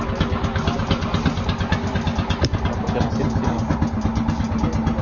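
The raft's inboard engine idling steadily under the deck, a rapid, even throb.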